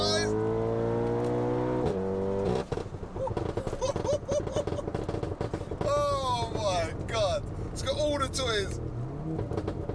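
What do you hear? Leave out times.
Heavily tuned, big-turbo 2.0-litre four-cylinder VW Golf R engine under full throttle from a rolling launch on its anti-lag map. The revs climb again and again through quick DSG gear changes, with sharp pops and crackles between the pulls.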